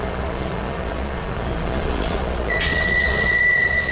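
Docklands Light Railway train at a standstill with a steady low hum. About two and a half seconds in, a single steady high beep starts with a short clatter and holds on: the DLR door warning tone.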